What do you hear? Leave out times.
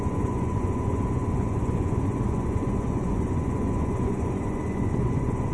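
Helicopter in flight heard from on board: a steady low engine and rotor rumble with a thin, even whine held on one pitch.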